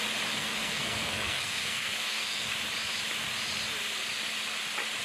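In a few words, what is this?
ambient noise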